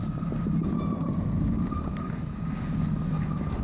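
Magic-carpet conveyor belt lift running under a seated rider: a steady low rumble with a constant thin whine above it and a few faint clicks.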